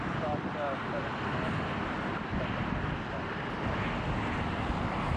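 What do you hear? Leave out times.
Twin-engine business jet taking off, its engines a steady loud roar.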